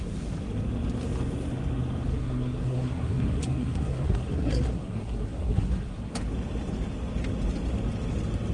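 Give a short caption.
A vehicle driving slowly on a dirt road: a steady low engine drone with tyre rumble on the unpaved surface, and a few sharp clicks.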